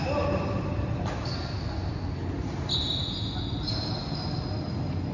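Sports shoes squeaking on an indoor badminton court as players shift position, several short squeaks, with a few sharp knocks among them. It all echoes in a large hall, over a low murmur of voices.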